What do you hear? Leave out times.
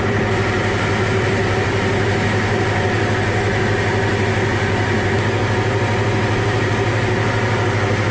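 Diamond DA40 single-engine light aircraft's piston engine and propeller in cruise on approach, heard in the cockpit: a steady, unchanging drone with a strong low hum.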